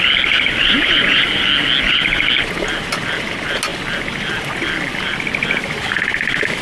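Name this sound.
frogs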